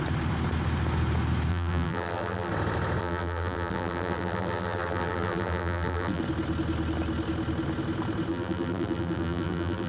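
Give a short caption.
Military light tactical vehicle engines idling steadily.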